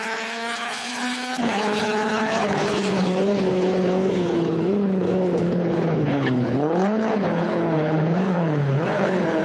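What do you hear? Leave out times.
Rally cars' engines revving hard at full throttle, a Volkswagen Polo GTI Rally2 and later a Renault Clio. The pitch climbs repeatedly through the gears, drops sharply at each shift, and falls and rises again through the corners.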